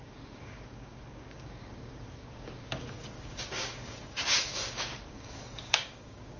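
A small lit glass lamp being slid and set into place on a wooden board: a few brief scraping rubs about two and a half to four and a half seconds in, then a single sharp click about five and a half seconds in.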